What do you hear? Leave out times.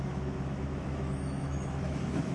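Front-loader garbage truck's engine revving to drive its hydraulics while the forks lift a dumpster over the cab and tip it into the hopper; the whine rises and falls several times.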